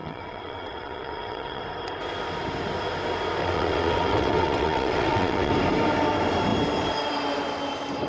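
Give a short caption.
EMD WDP-4 diesel locomotive running past close by.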